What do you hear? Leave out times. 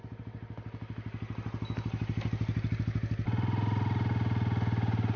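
Motorcycle engine running under way.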